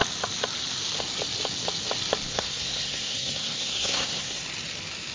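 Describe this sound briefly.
Floured beef shoulder pieces sizzling steadily as they brown in hot oil in a pot.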